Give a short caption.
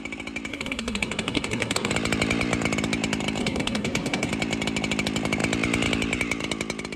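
Echo CS-7310 two-stroke chainsaw revving.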